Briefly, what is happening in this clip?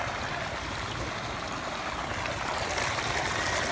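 Water in a sea turtle tank, running and splashing steadily like a stream.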